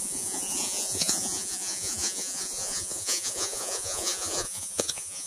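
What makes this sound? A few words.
ladle in pot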